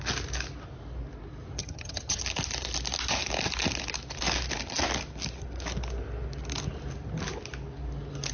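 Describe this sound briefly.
Foil trading-card pack wrappers being torn open and crinkled in irregular bursts, with quieter stretches between.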